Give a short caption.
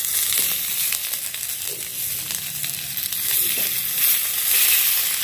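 Food frying in hot oil in a pan: a steady sizzle with scattered pops and a few sharper ticks.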